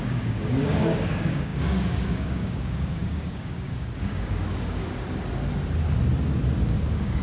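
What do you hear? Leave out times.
Cars pulling away and driving past on a wet road, engines revving.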